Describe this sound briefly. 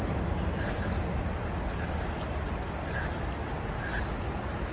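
Steady, unbroken chorus of crickets, over a low, even rush of background noise.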